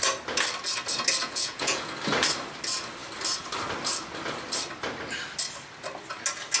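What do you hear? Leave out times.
Steel studs being threaded and tightened into a steel bench frame: metallic clicks, scrapes and handling knocks, with two runs of rapid, evenly spaced clicking as the studs are turned.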